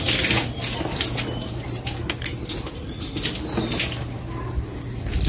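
Water from a garden hose spattering and dripping on a wet scooter and concrete in light, scattered splashes over a faint steady hum; near the end a louder gush of water starts.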